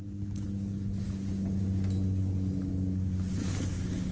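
A small boat's motor running steadily with a low, even hum. A brief gust of wind hits the microphone about three and a half seconds in.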